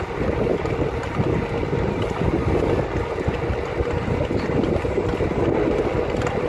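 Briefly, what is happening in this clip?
Wind buffeting the microphone of a camera on a moving bike: a steady, fluctuating rush with a faint steady hum under it.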